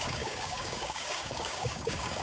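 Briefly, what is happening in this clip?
Water running from a stone well's spout and splashing into a basin as raw chicken wings are rinsed by hand under it. The flow grows louder and softer in stretches.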